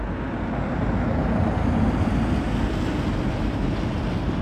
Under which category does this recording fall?
Soundscapes > Urban